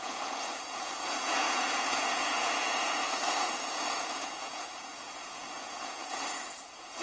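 Static hiss from a kit-built AM/FM radio's small speaker as it is tuned across the band between stations, swelling louder for a few seconds about one and a half seconds in, with a short crackle near the end.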